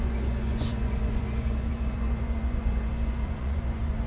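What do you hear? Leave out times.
Steady machine hum.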